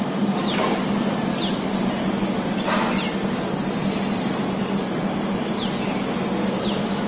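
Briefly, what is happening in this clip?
Steady outdoor ambience: an even hiss with a constant high-pitched drone, broken by scattered brief chirps and ticks.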